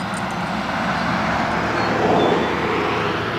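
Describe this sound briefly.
Pickup truck driving past on a paved road.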